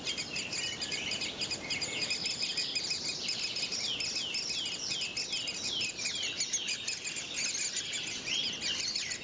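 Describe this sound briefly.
Great spotted woodpecker nestlings begging from inside the nest hole: a continuous, high-pitched chatter of rapid calls that never pauses.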